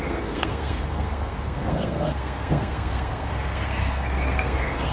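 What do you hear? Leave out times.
Outdoor ambience with many short, high bird chirps scattered throughout.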